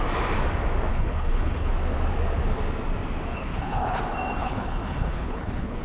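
Subway train running through an underground station: a steady rumbling noise, with thin high-pitched squealing tones coming in about halfway through and a single sharp click.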